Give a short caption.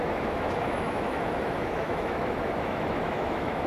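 Elevated New York City subway train running on the steel viaduct, its wheels squealing.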